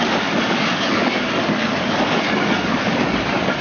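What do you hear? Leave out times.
A PHA-20 diesel-electric locomotive approaches with its engine droning, growing louder until it passes close.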